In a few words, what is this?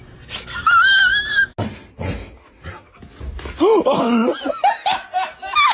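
dog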